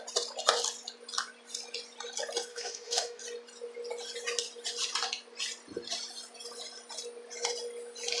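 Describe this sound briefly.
Cardboard shipping box being torn open by hand: irregular crackling, scraping and tearing of cardboard and packing tape.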